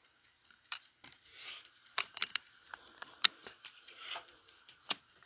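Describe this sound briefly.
Sicura jump-hour watch movement (Cal. BFG 158) ticking, picked up by a microphone clipped right beside its movement holder.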